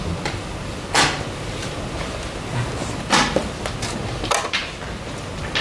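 A few sharp wooden clicks and knocks of chess pieces being set down on the board and a chess clock's button being pressed, about four in all, the loudest about four and a half seconds in.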